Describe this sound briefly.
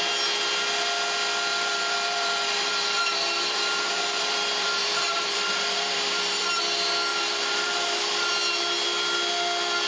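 A DeWalt compact router on a CNC machine runs steadily while its carbide ball-nose bit roughs out wood at shallow passes. Over it the machine's motors whine in pitches that come and go as the axes move.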